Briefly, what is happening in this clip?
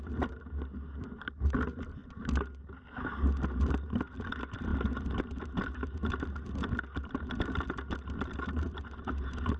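Mountain bike ridden over a rough dirt and rock forest trail: a continuous rumble of tyres and frame with frequent sharp rattles and knocks from bumps, and wind noise on the microphone.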